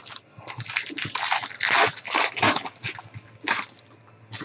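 A foil trading-card pack being torn open, the wrapper crinkling and crunching for a couple of seconds, then two sharp clicks as the cards are handled near the end.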